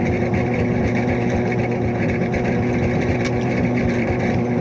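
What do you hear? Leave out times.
Steady, even motor hum with a few faint clicks over it.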